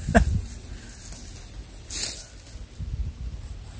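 A woman's short laugh just after the start, then quiet with a low rumble underneath and a brief rustle about two seconds in.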